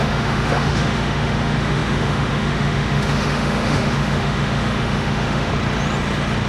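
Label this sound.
RC car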